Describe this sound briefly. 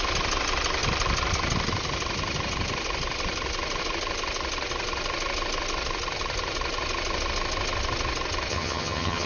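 2013 Audi Q5's 2.0-litre turbocharged four-cylinder idling steadily, running rough with the misfire logged on cylinders 1 and 3.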